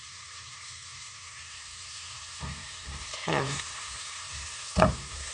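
Asian greens and onions sizzling in a cast iron skillet, a steady faint hiss. A thump comes between two and three seconds in, and a sharp knock with a brief ring after it comes about five seconds in.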